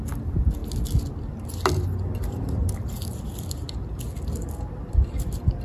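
Fresh herbs and vegetable pieces dropped by hand into a pot of broth, making soft wet plops and small splashes with scattered light taps. There is one sharper knock about one and a half seconds in.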